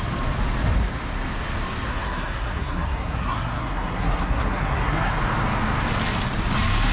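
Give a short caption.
Road traffic in the rain: vehicles go by on a wet street.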